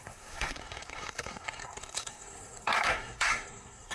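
Point of a kitchen knife being driven into the lid of a meatloaf tin to punch an opening, heard as several sharp metallic knocks with the loudest pair around three seconds in.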